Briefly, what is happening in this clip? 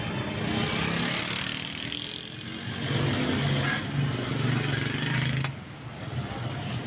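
Busy street noise: motor vehicle engines running close by.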